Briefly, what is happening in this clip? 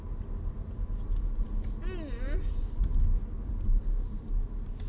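Steady low rumble of a car cabin.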